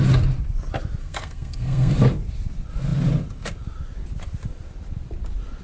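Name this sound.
wooden ladder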